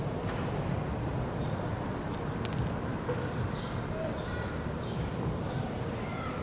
Rue de l'Avenir, Molenbeek-Saint-Jean, Belgique - Après l'école
Avec mon Zoom H8
Brussel-Hoofdstad - Bruxelles-Capitale, Région de Bruxelles-Capitale - Brussels Hoofdstedelijk Gewest, België / Belgique / Belgien, 4 July, 12:45